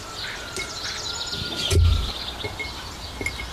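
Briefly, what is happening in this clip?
Glass jars clinking and vegetables knocking as they are packed into the jars by hand, at irregular moments.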